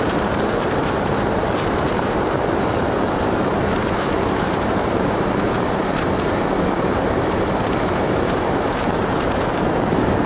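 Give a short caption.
FPV model aircraft heard from its own onboard camera in flight: a steady rush of wind and propeller noise under a high motor whine.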